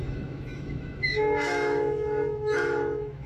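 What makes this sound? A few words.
train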